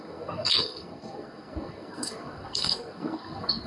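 Close-miked eating sounds: wet mouth clicks and smacks while chewing a mouthful of chicken curry and rice eaten by hand. The loudest click comes about a second in, with a few smaller ones later.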